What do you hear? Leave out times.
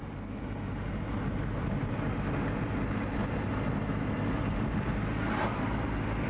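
Steady road and tyre rumble of a moving car, heard from inside the cabin at highway speed.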